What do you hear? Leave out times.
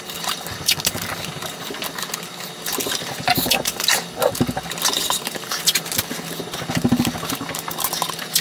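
Blue painter's tape crinkling and crackling as small pieces are handled and pressed down by hand, with irregular sharp clicks and ticks throughout.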